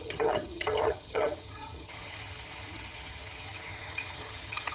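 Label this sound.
frying pan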